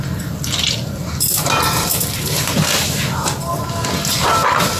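Stainless steel box grater handled over a nonstick pan: faint scraping and a few light clicks and taps of metal as grated tomato and peel are cleared off the grater.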